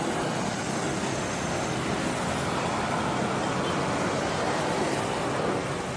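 Steady rushing noise of road traffic, swelling a little in the middle as vehicles go by.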